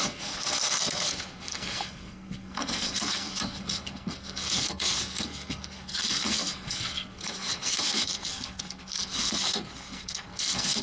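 Broom sweeping the bed of a truck's semi-trailer: about seven long bristle strokes, roughly one every second and a half, with a few sharp knocks among them.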